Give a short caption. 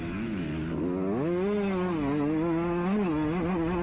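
Beta 125 two-stroke enduro motorcycle's single-cylinder engine under hard riding, revving up and down as the throttle is opened and shut between corners.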